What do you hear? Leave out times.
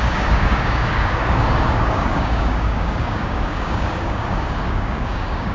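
Steady road traffic noise, a constant wash of passing vehicles that swells louder a few times as nearer vehicles go by.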